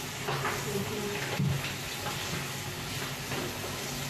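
Flour-coated chicken pieces frying in hot oil in a pot: a steady sizzle, with a couple of light knocks.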